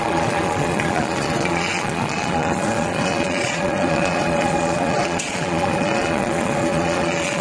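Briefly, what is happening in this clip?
Wood and rice-husk pellet production machinery running: a steady mechanical din with a couple of steady whining tones and faint irregular knocks.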